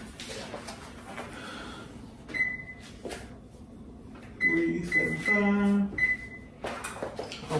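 Oven control panel beeping as the temperature is keyed in for preheating to 375: one short high beep, then a quick run of several more beeps of the same pitch a couple of seconds later.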